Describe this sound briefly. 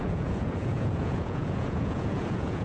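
Wind buffeting the microphone of a GoPro Hero 5 Black on a moving scooter, with the scooter's motor and road noise mixed in: a steady, heavy low rumble.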